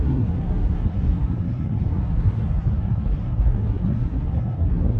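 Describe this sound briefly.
Wind rushing over the microphone and road noise while riding a motorcycle on a road, with the engine droning underneath.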